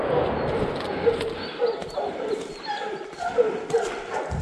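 A pack of Fauve de Bretagne hounds giving tongue on a roe deer's trail: several dogs baying in short repeated calls that overlap. A couple of low thumps come near the end.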